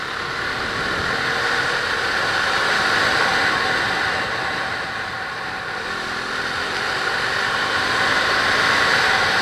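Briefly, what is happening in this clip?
Riding noise from a KTM RC 390 motorcycle heard through a helmet-mounted camera: wind and road rush swelling and fading several times with speed through the bends, with the single-cylinder engine faintly rising and falling in pitch underneath.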